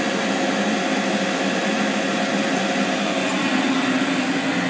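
Steady hum of a CNC milling machine running, several even tones over a constant whir, with no cutting strikes or changes.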